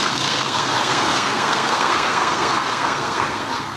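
Audience applauding: a steady wash of clapping that fades away near the end.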